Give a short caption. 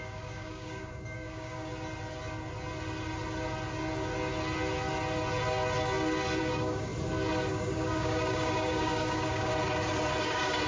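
Horn of a Union Pacific GE AC4400CW freight locomotive sounding for a grade crossing, growing louder as the train comes closer.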